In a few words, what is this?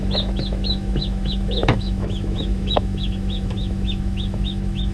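chick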